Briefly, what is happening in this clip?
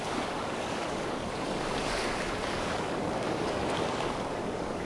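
Sea surf washing onto a beach: a steady hiss of waves that swells as each one comes in.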